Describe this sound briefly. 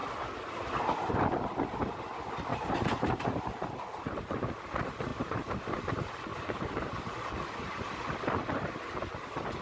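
Coach of the Kalinga Utkal Express running at speed, heard from its window: a steady rush of running and wind noise with the wheels clicking and clattering irregularly on the rails.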